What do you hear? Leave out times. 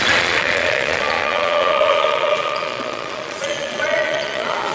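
Several handballs bounced by players dribbling on a sports-hall floor.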